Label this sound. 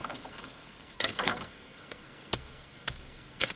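machete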